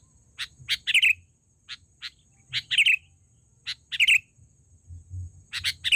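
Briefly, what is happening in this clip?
Sooty-headed bulbul calling.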